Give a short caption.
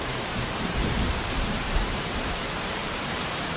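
Steady rain hissing, with rolls of thunder.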